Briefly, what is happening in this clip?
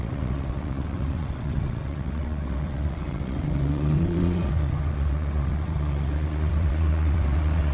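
Road traffic, with motor vehicle engines running close by.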